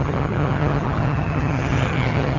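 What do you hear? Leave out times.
Steady city road traffic noise: cars and buses running along a busy street.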